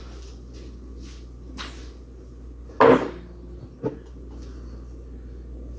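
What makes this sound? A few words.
table knock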